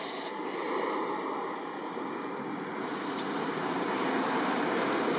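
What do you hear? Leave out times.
Jet engine noise from a Boeing 737 airliner landing and rolling out on the runway.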